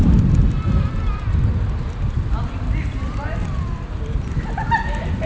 monheim, zentrum, jugendliche
jugendliche am frühen nachmitag im stadtzentrum
project: : resonanzen - neanderland - social ambiences/ listen to the people - in & outdoor nearfield recordings